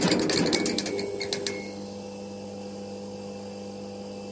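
Electric crackle and buzz of a neon-sign logo sting. Rapid flickering clicks for about two seconds settle into a steady electrical hum.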